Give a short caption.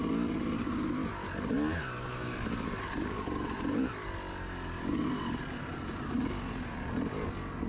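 Dirt bike engine ridden on trail, its revs rising and falling again and again as the throttle is opened and closed.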